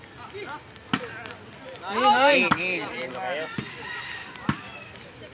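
A volleyball being struck with hands and forearms during a rally: about five sharp slaps spaced roughly a second apart. A voice shouts loudly about two and a half seconds in, over steady crowd noise.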